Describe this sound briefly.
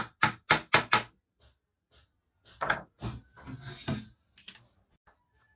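Hammer blows on the wooden case of a harmonium being assembled. Light scattered taps.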